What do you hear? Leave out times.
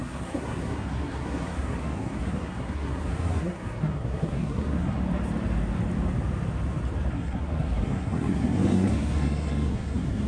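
Car engines on a city street.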